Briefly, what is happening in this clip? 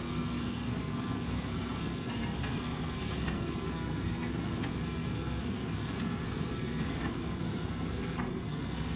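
Case CX80 excavator's diesel engine running steadily with its hydraulics working the boom and bucket, heard from inside the cab, with a few light clicks and knocks.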